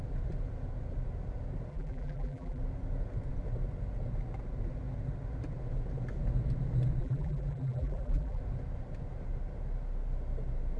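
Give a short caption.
Fiat Tipo 1.9 TD's four-cylinder turbodiesel engine running, heard inside the car's cabin as a steady low rumble.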